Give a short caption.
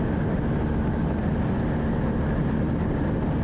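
Honda VFR1200X V4 engine pulling under acceleration.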